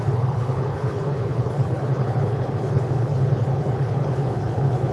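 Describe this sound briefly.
MTR East Rail Line R-train doors closing.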